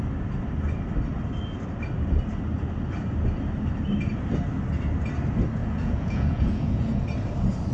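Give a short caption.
Passenger train coach rolling on the rails as the train pulls away from a station, a steady rumble of wheels and carriage with faint clicks, growing louder as it gathers speed. Heard at an open coach door.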